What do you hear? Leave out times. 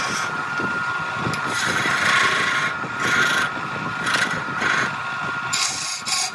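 Wood lathe running with a steady motor whine while a turning tool cuts and scrapes the spinning wood.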